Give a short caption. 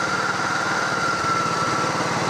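Engine of a 1968 Stothert & Pitt W28 Mk1 vibrating roller running steadily on its first functional test, the machine raised on blocks.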